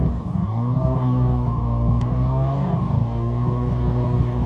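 Snowmobile engine driving along, picking up speed over the first second and then running at a steady pitch, with a brief rise and fall in revs about halfway through.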